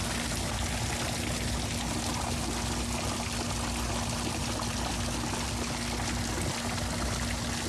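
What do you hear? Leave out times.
Water splashing and trickling steadily into a garden koi pond from a small rock waterfall and a pot spout, with rain falling on the surface. A faint steady low hum runs underneath.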